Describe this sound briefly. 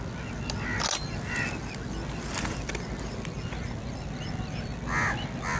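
Break-barrel spring-piston air rifle (LB-600) firing pellets.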